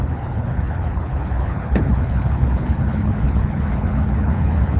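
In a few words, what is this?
vehicle traffic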